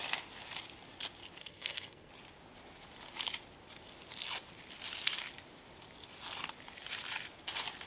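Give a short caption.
Footsteps crunching and rustling through dry fallen leaves and twigs on a forest floor, with a few sharp twig snaps. Rustling and tearing as birch bark is gathered by hand.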